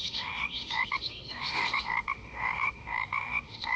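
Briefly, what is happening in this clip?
Frog croaking.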